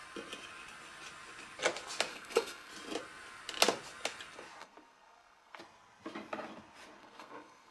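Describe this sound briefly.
Hard plastic parts of a BMW E30 dashboard's vent and heater ducting being handled and pushed into place: irregular clicks, taps and light knocks of plastic on plastic.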